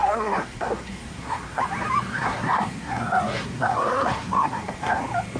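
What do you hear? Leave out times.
A litter of 24-day-old puppies whimpering and squeaking, with many short, high, overlapping cries.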